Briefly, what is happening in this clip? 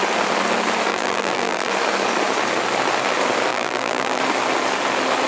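Heavy rain falling steadily, a dense, even hiss of rain on the road and truck.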